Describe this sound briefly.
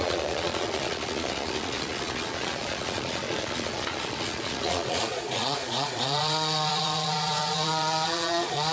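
Portable log sawmill running under its engine, the blade sawing lengthwise through a log with a steady loud hiss.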